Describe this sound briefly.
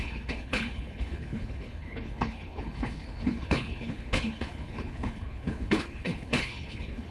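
Indian Railways passenger coaches rolling past at close range: a steady rumble with repeated sharp clickety-clack knocks as the wheels cross the rail joints.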